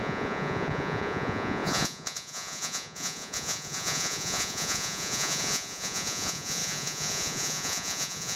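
A steady hum; then, about two seconds in, a welding arc strikes and crackles continuously for about six and a half seconds while a bead is run on thin-walled steel tubing, stopping shortly before the end.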